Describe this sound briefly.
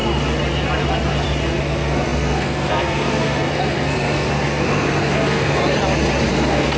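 An engine running steadily with a low, even drone, with people talking in the background.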